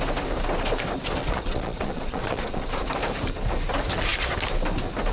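Paper rustling with scattered soft clicks and crackles as scrapbook pages and an old photograph are handled, with a brighter rustle about four seconds in.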